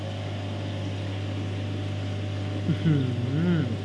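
Steady low electrical hum of aquarium pumps and filtration equipment running, with a man's short appreciative "uh-huh" about three seconds in.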